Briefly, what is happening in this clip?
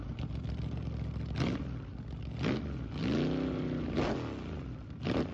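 Freshly built V8 engine running on an engine run stand.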